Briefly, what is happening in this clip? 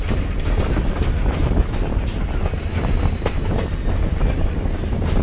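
Steam locomotive whistle blowing four blasts, long, long, short, long.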